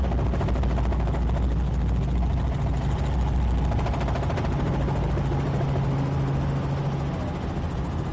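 Light helicopter in flight, heard from inside the cabin: a steady, loud drone of rotor and engine with a fast, even rotor beat.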